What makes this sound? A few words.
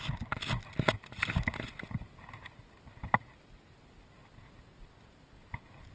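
fly reel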